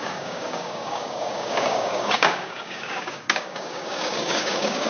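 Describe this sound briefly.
Skateboard wheels rolling over rough concrete, growing louder as the board comes close.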